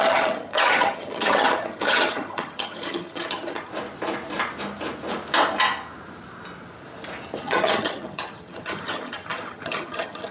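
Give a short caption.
Hand wrench clicking and clanking against metal while 12 mm bolts are unscrewed from the auger support bracket of a Honda HSS1332 snowblower, in quick runs of clicks with short pauses between them.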